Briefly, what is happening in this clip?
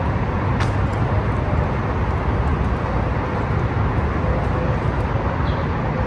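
City street traffic noise.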